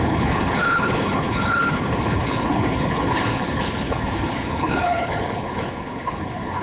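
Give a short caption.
San Francisco Muni Breda light-rail car pulling out and rounding a curve in the street track: a steady rumble of the car and its wheels on the rails, with short high wheel squeals on the curve.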